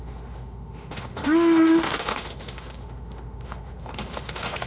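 A person chewing a crunchy kettle-cooked plantain chip: small irregular crunches, with a short closed-mouth hum about one and a half seconds in, the loudest sound.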